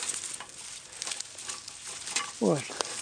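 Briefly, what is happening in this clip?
Dry grass and brush crunching and crackling underfoot as someone walks, with scattered small clicks and snaps.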